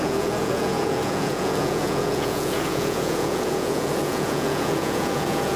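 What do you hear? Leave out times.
Fishing boat's engines running steadily underway, a constant drone with a steady hum.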